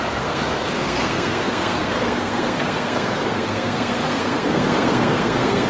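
Steady rush of water churned up by the paddle steamer Waverley as she pulls away from the pier, growing a little louder toward the end.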